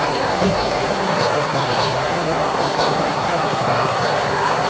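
Open-air background: a steady soft hiss with short, high bird chirps about once a second.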